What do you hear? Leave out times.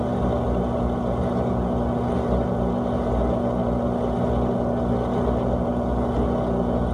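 GE dishwasher running its wash cycle: the pump motor hums steadily, with a constant low tone over the noise of circulating water.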